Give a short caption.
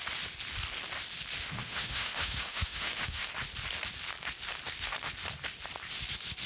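Water running from a tap in several bursts, switched on and off.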